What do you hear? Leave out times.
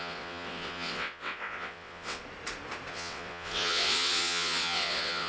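Cordless 4-inch angle grinder, no disc fitted, its motor whine falling away as it coasts down after the trigger is let go. A few clicks follow.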